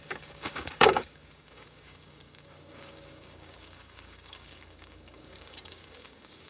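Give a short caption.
A few sharp clicks and clatters of a fork and plate being handled.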